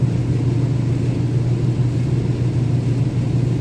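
Steady low background hum that does not change.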